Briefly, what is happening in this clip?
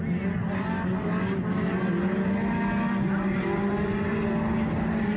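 A pack of front-wheel-drive four-cylinder race cars running together. Several engines sound at once, their pitches rising and falling as the drivers lift and get back on the throttle.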